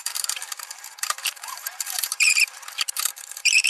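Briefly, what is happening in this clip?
Wire connector plugs being pulled one by one off a gas fan heater's control circuit board: scattered small clicks and scrapes.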